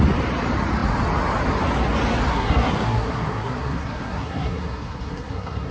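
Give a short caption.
Road traffic passing by.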